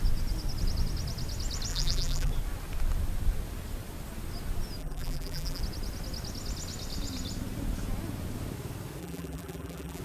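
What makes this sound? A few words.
bird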